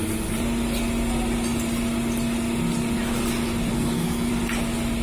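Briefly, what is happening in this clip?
A steady low mechanical hum, like a small motor or household appliance running, with a couple of faint clicks.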